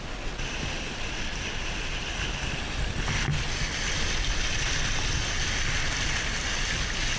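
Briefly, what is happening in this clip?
Water rushing and hissing along the hull of a sailing yacht under way, with wind on the microphone.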